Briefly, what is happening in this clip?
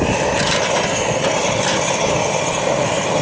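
A few light clicks.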